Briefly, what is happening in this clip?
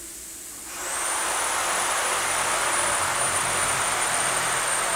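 A high-speed machine starts up with a rushing hiss and a steady, very high whine.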